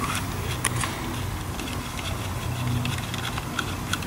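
A few faint clicks of hand tools and small Torx screws being handled while the ignition module's screws are loosened, over a low steady hum.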